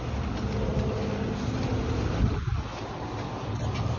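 A steady low mechanical hum, with a single low thump about two and a half seconds in.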